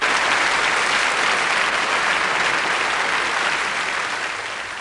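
Concert audience applauding: dense, steady clapping that starts suddenly and fades out near the end.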